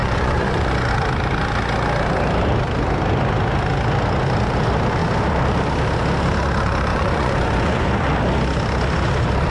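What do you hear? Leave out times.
Go-kart's small petrol engine running while the kart laps the track, a steady drone whose pitch rises and falls gently as the throttle changes through the corners.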